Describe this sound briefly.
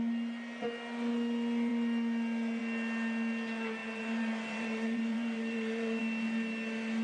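Corded electric palm sander running steadily while pressed against a popcorn-textured ceiling, sanding the texture off.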